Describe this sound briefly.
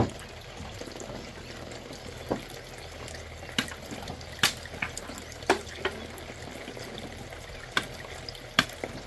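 Bamboo poles and sticks knocking and clattering as they are picked up and moved: a dozen or so sharp, separate knocks at irregular intervals.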